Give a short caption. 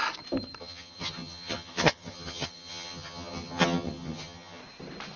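Handling of a panelled interior door with a brass knob: a series of knocks and clicks as it is pushed open.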